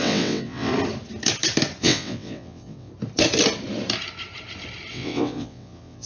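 Spice jars and a plastic yogurt tub being picked up and set down on a kitchen countertop: a run of sharp clicks and knocks, the loudest about two seconds in, then softer handling sounds.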